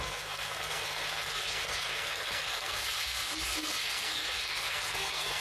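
Beef and pepper pieces sizzling steadily in a hot non-stick frying pan while being stirred with a plastic slotted spatula. The spatula knocks sharply against the pan a couple of times near the start and scrapes through the food.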